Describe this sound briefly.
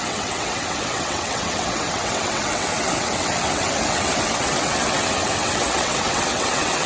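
Waterfall.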